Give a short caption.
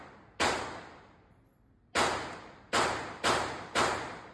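Seven handgun shots fired at an irregular pace, each a sharp crack that rings out in a long echo off the indoor range's walls before the next.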